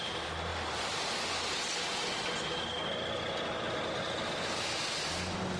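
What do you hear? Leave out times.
Dump truck running as its hydraulic hoist raises the bed, with gravel sliding and pouring out of the tipped body. A high whine drifts slowly up and down in pitch over the steady noise.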